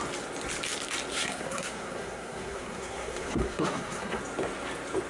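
West Highland White Terrier puppy rummaging at a plastic toy bin on a rug: light rustling and small clicks, then a sharp thump about three seconds in and a few lighter knocks as the bin is bumped and the toys shift.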